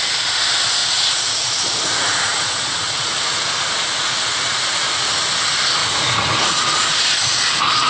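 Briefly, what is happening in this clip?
Small ridable miniature steam locomotive running with a loud, steady hiss of steam.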